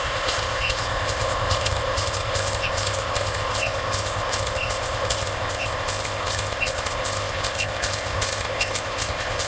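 Old film projector running with a rapid rhythmic clatter, a steady hum and scattered crackling clicks, and a short high beep about once a second as the leader counts down. It all cuts off suddenly near the end.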